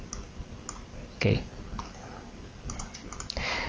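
A few faint computer mouse clicks, clustered about three seconds in, with a brief soft rustle after them.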